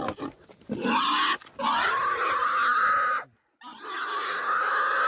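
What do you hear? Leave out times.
Pig squealing loudly in distress as it is dragged on a rope and resists: a few short grunts.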